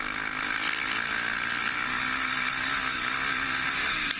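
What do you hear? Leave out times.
Motocross bike engine running hard on the track, heard close up from the bike itself.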